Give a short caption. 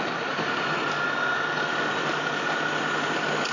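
Vidiem Tusker mixer grinder's motor running steadily at high speed with a high whine while its food-processor slicing disc cuts an onion pushed down the feed chute.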